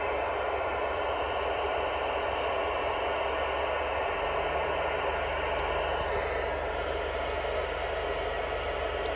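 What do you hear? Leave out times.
Steady static and hiss from a mobile export CB radio's speaker while it is switched from sideband to AM and tuned across channels, with faint distant voices coming through the noise as skip.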